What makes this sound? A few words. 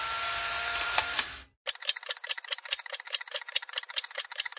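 clicks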